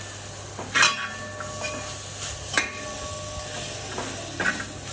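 Metal ladle scraping and knocking against a heavy metal pan while stirring a frying onion-and-spice masala: a few sharp clanks, the loudest about a second in, followed by a brief ringing of the pan.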